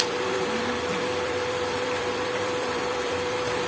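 Chicken pieces cooking in a frying pan on an induction cooktop: a steady, even hiss with a constant hum from the cooker underneath.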